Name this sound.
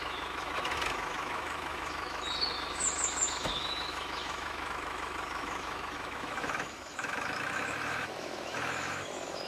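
tractor engine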